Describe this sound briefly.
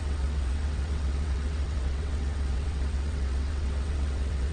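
1989 Dodge Ram 100's 5.2-litre V8 idling steadily.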